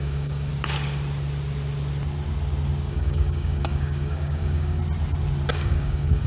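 Three sharp pops of a baseball smacking into a leather glove during a throwing drill, the loudest about half a second in, over a steady low wind rumble on the microphone.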